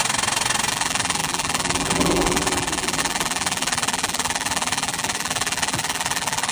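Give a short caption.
An engine idling steadily.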